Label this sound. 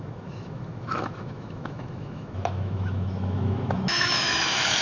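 cordless drill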